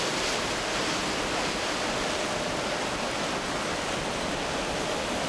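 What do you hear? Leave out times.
Choppy sea and surf with wind buffeting the microphone, and boat outboard motors running faintly underneath.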